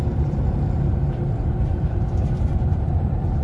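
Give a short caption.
Scania Irizar Intercentury coach-bus heard from inside the passenger cabin while driving: a steady low engine and road rumble.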